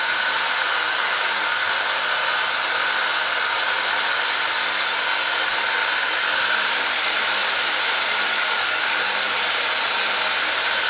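Combined belt and disc sander running steadily, with a faint steady whine over an even whirring hiss, while a lump of dried silicone is held against the spinning sanding disc and then the sanding belt to clean the abrasive.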